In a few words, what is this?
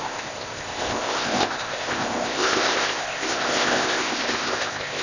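waves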